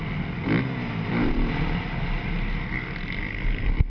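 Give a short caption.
Motocross bike engine heard from on board, revving up hard and dropping back again and again as the rider accelerates out of corners and shifts, with wind noise over it.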